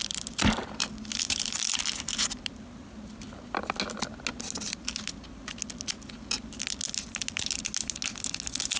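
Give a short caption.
Crackly rustling of a plastic mesh net bag and small clicks of tiny plastic toy vegetables being handled, in irregular spurts.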